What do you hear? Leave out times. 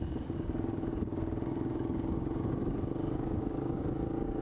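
Dirt bike engine running steadily while riding a trail, heard close up from the bike.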